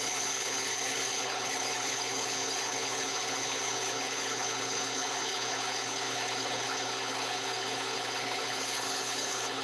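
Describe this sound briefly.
Metal lathe running steadily, its gear drive whining in several steady tones, while a turning tool cuts a Delrin bushing blank down to size, peeling off stringy plastic chips.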